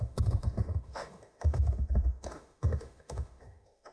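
Typing on a computer keyboard: quick bursts of key clicks with short pauses between them, thinning out near the end.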